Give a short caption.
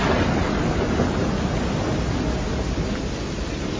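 Thunderstorm.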